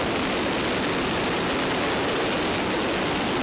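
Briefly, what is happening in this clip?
Fireworks going off without a break, heard as one steady roar with no separate bangs standing out. The sound is so loud that the microphone is overloaded and the recording distorts throughout.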